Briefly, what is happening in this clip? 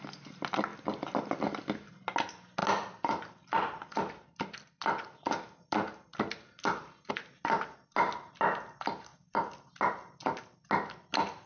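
Wet tomato and green chilli chutney being worked in a stone mortar.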